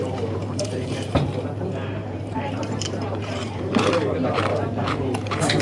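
Indistinct voices talking over a steady low hum, with a sharp click about one and a half seconds in and a few smaller clicks later.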